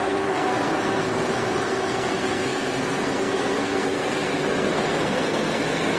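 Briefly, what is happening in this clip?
EP07 electric locomotive hauling a train of passenger coaches as it pulls out: a steady rumble and clatter of wheels on rails.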